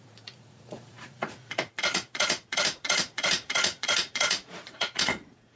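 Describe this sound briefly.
Metal parts of a lathe turret tailstock being worked by hand during disassembly.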